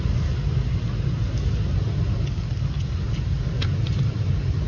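A steady low rumble, with a few faint clicks in the middle.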